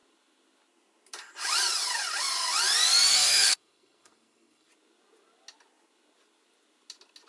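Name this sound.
drill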